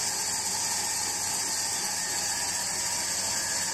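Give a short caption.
Sawmill machinery running steadily: a constant loud hiss over a low hum, with no change through the whole stretch.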